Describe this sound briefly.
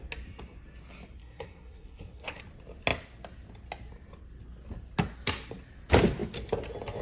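Plastic Lego bricks clicking and clattering as they are handled and pressed together: scattered, irregular clicks.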